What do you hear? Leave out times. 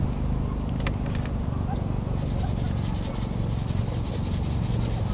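Dry coriander seeds rustling and rattling in a metal wire-mesh sieve as it is shaken to sift out chaff.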